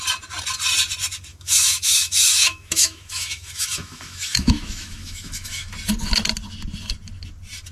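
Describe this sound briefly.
Hands rubbing a sticker down onto a motorcycle windshield in many quick dry strokes.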